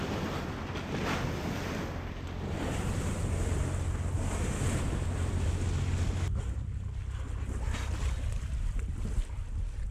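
Wind buffeting the microphone over water rushing past the bow of a moving boat, with a steady low rumble underneath. The higher hiss drops away suddenly about two-thirds of the way in.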